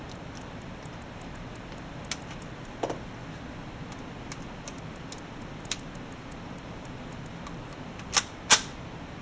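An H&K MP5 submachine gun being handled between full-auto bursts: a few sharp metallic clicks over a steady background hiss, with two louder snaps close together near the end.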